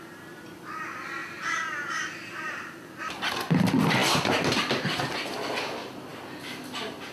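A few faint repeated calls, then from about three seconds in, louder scuffling and clattering as a dog runs about after a balloon on a rug and wooden floor.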